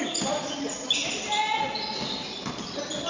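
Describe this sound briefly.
Live indoor basketball game sound: players' voices calling out loudly over a basketball bouncing on a hardwood gym floor, all echoing in a large hall.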